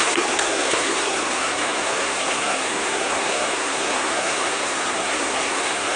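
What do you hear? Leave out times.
Shallow, fast-flowing river, running high after heavy rain, rushing steadily over rocks, with a few short sharp splashes and knocks on top.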